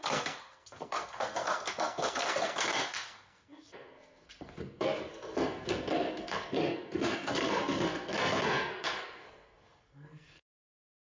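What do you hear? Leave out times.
Plastic Speed Stacks sport-stacking cups clattering rapidly as they are stacked up and down in timed runs. The clatter comes in five quick bursts with short pauses between them.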